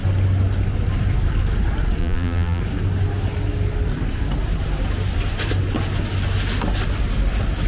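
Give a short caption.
Outdoor ambience.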